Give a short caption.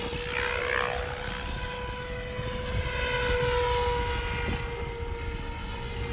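SAB Goblin Black Thunder 700 electric RC helicopter flying aerobatics: a steady whine from its drive over the rush of the spinning main rotor blades.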